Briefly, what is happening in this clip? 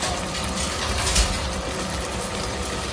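Fish in tomato sauce simmering in a frying pan on an induction hob: a steady hum from the hob under a soft bubbling.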